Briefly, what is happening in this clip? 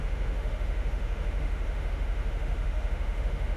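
Mitsubishi Canter truck's diesel engine idling steadily with the air conditioning switched on and cooling.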